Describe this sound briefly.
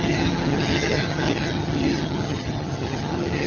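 Union Pacific doublestack intermodal train passing close by: a steady rumble of well cars, with the wheels clicking in an even, repeating rhythm as they cross the rail joints.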